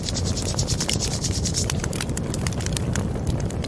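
Crackling fire: a steady low rumble of flames with frequent sharp pops and snaps scattered through it.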